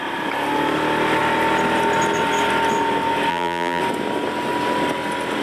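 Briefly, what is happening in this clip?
Motorbike engine running at a steady cruising speed.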